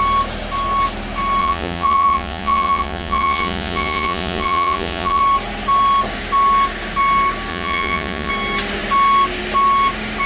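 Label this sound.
reversing alarm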